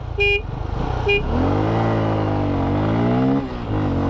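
Two short horn beeps, then a single-cylinder Bajaj Pulsar motorcycle engine launching hard in a drag race. The revs climb, drop sharply at a gear change about three and a half seconds in, then climb again.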